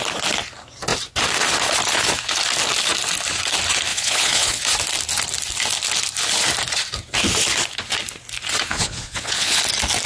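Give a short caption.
Clear plastic sleeve and tissue paper crinkling and rustling as they are handled to free a pair of glasses from the wrapping, with a few short pauses.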